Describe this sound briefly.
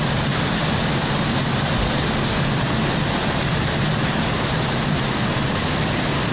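Small forest waterfall cascading over rocks into a shallow pool: a steady rush of falling water, even throughout.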